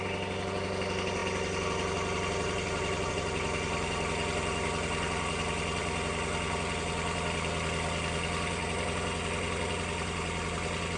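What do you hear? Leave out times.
Mercedes-Benz S550's twin-turbo V8 cold-starting through catless downpipes and a resonator-deleted exhaust.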